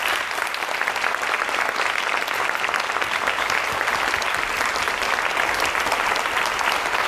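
Applause from many hands clapping. It breaks out suddenly and keeps going at an even level.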